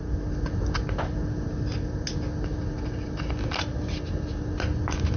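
Scattered light clicks and ticks of needle-nose pliers and a solid-core jumper wire being pressed flush into a plastic breadboard, the sharpest a little after three and a half and four and a half seconds in, over a faint steady hum.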